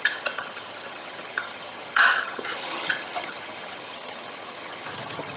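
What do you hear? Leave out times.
A WD Blue 2.5-inch SATA SSD being handled, its cables plugged in and the drive pushed into a cramped spot inside a small PC case: scattered light clicks and knocks.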